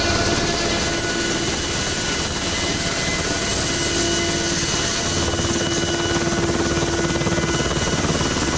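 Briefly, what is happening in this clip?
Ultrasport 496 light helicopter hovering close overhead: steady engine and rotor noise, with a thin whining tone that fades in and out.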